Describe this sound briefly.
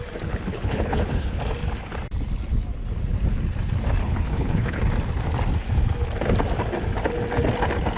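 Mountain bike riding down a dirt trail.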